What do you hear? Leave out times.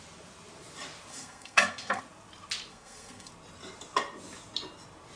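A few scattered light clinks of a metal cake server against porcelain plates as a slice of cake is slid onto a plate and the plate is handled.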